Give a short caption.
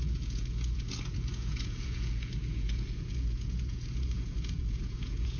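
Beaten egg frying in a small rectangular nonstick omelette pan on a gas burner, with small scrapes and taps of a spatula against the pan.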